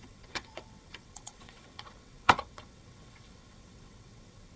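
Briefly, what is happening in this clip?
Computer keyboard keys pressed in scattered, irregular clicks.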